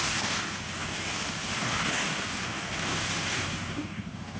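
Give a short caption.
Sea water rushing and splashing along a sailing yacht's hull at the bow while under way, with wind buffeting the microphone.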